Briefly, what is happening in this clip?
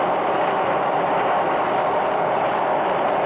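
Propane-fired melting furnace's burner running: a steady, even rushing hiss of the gas flame firing into the furnace.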